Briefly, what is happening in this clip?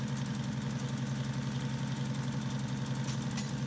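Diesel railcar running along the track, heard from beneath the carriage beside the wheels: a loud, steady engine drone with occasional faint ticks from the wheels on the rails.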